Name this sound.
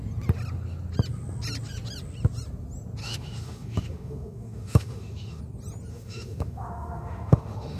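football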